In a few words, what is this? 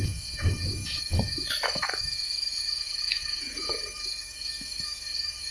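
footsteps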